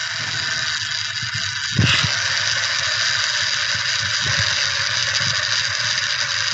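Plastic toy dump truck rolling across a wet concrete floor, its wheels and body rattling with small scattered clicks over a steady hiss, with one sharper knock about two seconds in.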